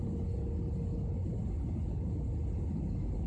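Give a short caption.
Steady rumble of jet engines and rushing air inside an airliner cabin, descending on approach to landing.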